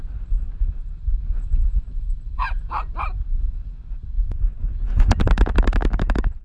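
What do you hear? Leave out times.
Low rumbling, rubbing and jostling from an action camera strapped to a dog as it runs and plays.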